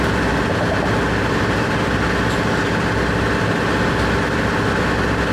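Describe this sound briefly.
EMD 16-645 diesel engines of GP38-2 locomotives idling steadily.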